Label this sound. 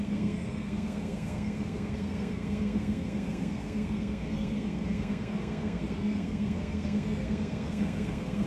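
machine hum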